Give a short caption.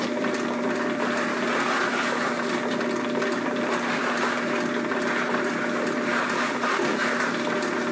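Electric drum carder running steadily: its motor hums evenly while the belt-driven drums turn, carding fleece.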